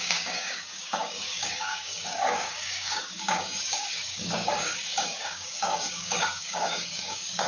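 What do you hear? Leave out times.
Tamarind water sizzling loudly as it hits the hot pan of frying onion, tomato and dried red chillies.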